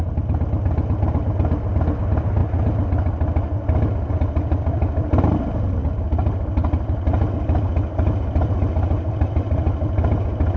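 Harley-Davidson CVO Wide Glide's V-twin engine running steadily at low revs with the choke pushed partly in, testing whether it will hold without stalling. The engine swells briefly twice, about four and a half seconds in and near the end.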